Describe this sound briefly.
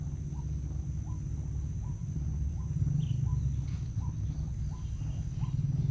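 Swamp ambience.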